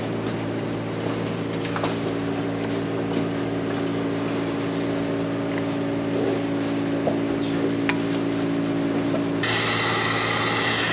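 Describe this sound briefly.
A steady mechanical hum made of several pitched tones, with a few faint clicks.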